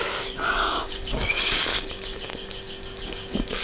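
A person chewing a mouthful of rice and dal with small mouth sounds, then scooping and lifting another handful by hand.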